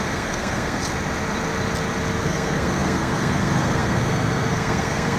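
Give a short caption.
Steady outdoor background noise: an even low rumble and hiss with a faint steady hum, and a few faint high ticks.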